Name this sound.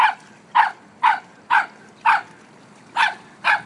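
dog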